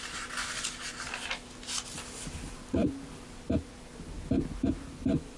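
Paper rustling as a page of an old pocket paperback phrase book is turned. In the second half come several dull knocks, which are the loudest sounds, over a faint steady hum.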